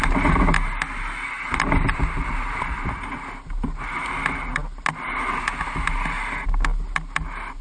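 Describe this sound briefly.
Old Town Pack Angler canoe hull being dragged over a grassy, muddy bank, scraping and rumbling in surges with each pull and stopping briefly between them. Sharp clicks and knocks of twigs and grit come against the hull throughout.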